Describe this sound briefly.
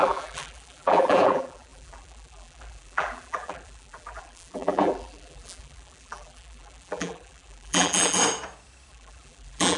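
Pliers gripping and working a bent nail out of an oak board with scattered clicks and scrapes.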